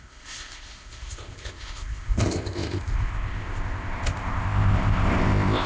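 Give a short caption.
A motor vehicle passing close by.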